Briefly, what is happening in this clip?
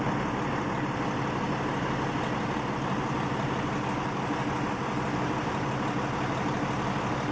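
Garbage truck's diesel engine idling steadily.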